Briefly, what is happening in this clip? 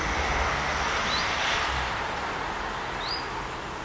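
A vehicle driving past.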